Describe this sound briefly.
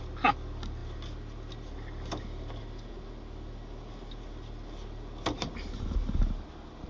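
Jeep engine idling steadily, heard from inside the cab, with sharp clicks of the interior door handle being worked on a locked door.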